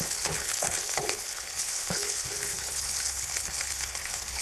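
Sliced onion sizzling in oil in a frying pan, stirred and scraped with a wooden spatula, giving a steady hiss with irregular knocks and scrapes.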